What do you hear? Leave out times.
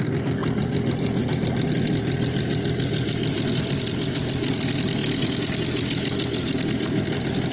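A boat engine running steadily with a fast, even pulse, unchanged throughout.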